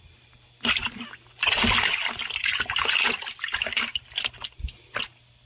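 Water splashing and sloshing in a shallow plastic tub as a giant African bullfrog thrashes while swallowing a rat. It starts suddenly about half a second in, is heaviest for the next few seconds, then trails off into a few scattered splashes.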